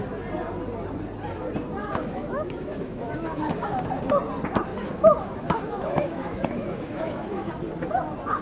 L'Hocaille, Ottignies-Louvain-la-Neuve, Belgique - St-Jean-Baptist walk
750 students of the St-Jean Baptist college went to see the film called "Tomorrow", about sustainable development. They walk back by feet, from Louvain-La-Neuve to Wavre (8 km). I follow them during a short time.
Ottignies-Louvain-la-Neuve, Belgium